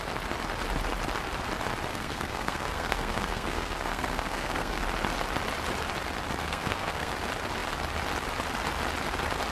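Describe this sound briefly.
Steady rain falling on wet stone paving, benches and garden trees, an even continuous patter, with a low rumble now and then.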